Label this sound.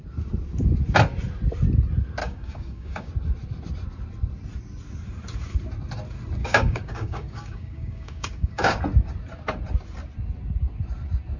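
power tool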